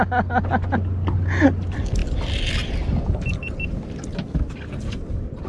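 Someone laughs over a steady low motor hum that stops about one and a half seconds in. Wind and water noise follow, with scattered light clicks from handling a baitcasting fishing reel and three short high beeps.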